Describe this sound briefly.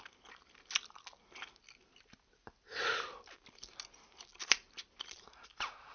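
A person chewing bubblegum with the mouth open: a steady run of quick wet clicks and smacks.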